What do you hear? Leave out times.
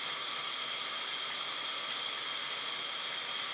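Large sawmill band saw running, a loud steady high whine with hiss that holds unchanged.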